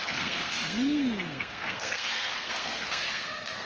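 Inline hockey play in a sports hall: sharp clacks of sticks striking the puck and each other over the hiss of skate wheels on the floor. A single voice calls out about a second in, its pitch rising and then falling.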